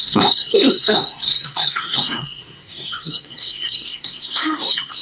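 Cricket chirping at night: a high, even chirp repeated about four times a second, with a short break near the middle. A few faint knocks in the first half.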